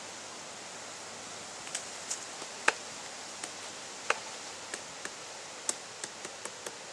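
Scattered small, sharp clicks and soft rustling from hands splitting wet nettle-stem fibre into thinner strips, over a steady hiss of outdoor background.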